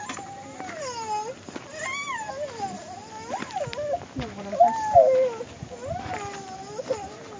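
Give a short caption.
A young child crying and whimpering on and off, in short, high, wavering cries.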